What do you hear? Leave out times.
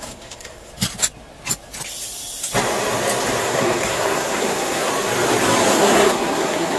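A few sharp clicks.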